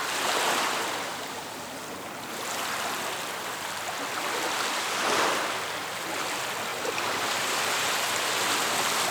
Soundscapes > Nature
Sea Recording X-Y
Zoom XYH-6 attached stereo X-Y microphone 120 degrees recording.
AMBIENCE, CALM, OUTDOOR, SEA